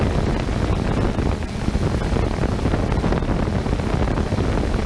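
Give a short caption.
Wind and propeller wash rushing over the GoPro microphone of a 3DR Solo quadcopter in flight.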